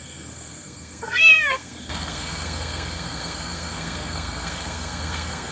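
A cat meows once about one and a half seconds in, a short call that rises and then falls in pitch. After it comes a steady low background rumble.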